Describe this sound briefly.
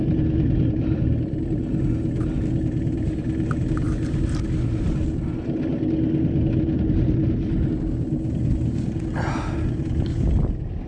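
Boat motor running steadily with a low rumble and a constant hum, with a few sharp knocks and some rustling of gear close to the microphone.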